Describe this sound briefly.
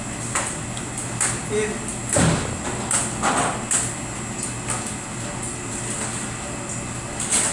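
Scattered short clicks and taps from handling cake-decorating tools and the turntable, over a steady electrical hum.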